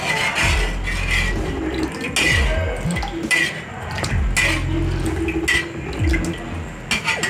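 Wooden spatula stirring salted water in a steel kadhai, knocking sharply against the pan about six times, roughly once a second.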